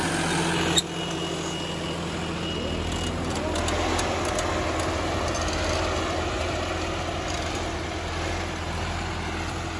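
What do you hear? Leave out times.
John Deere 5075E tractor's diesel engine running steadily under load as it pulls a plough through the soil.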